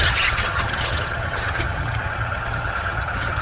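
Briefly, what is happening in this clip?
River water flowing, over a steady low rumble on the microphone, with a thin steady whine and a few faint clicks.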